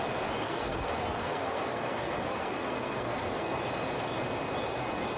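Woodland ambience: a steady outdoor hiss with faint, scattered bird chirps.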